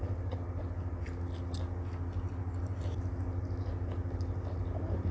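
Close-miked wet chewing and crunching of someone eating stir-fried water spinach and omelette with her fingers, with scattered small smacks and clicks of the mouth. A steady low hum sits beneath.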